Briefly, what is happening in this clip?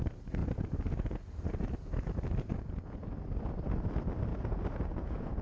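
Wind buffeting the microphone of a camera on a moving motorcycle, with the bike's engine and road noise underneath, all mixed into a steady rushing noise that wavers in level.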